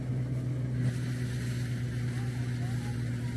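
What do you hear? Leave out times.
A small engine runs steadily, holding one low pitch throughout, its tone shifting slightly a few times.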